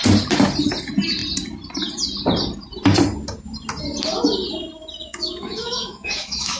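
A few sharp knocks and taps from a metal tin and a hot glue gun being handled on a table, with birds chirping in the background.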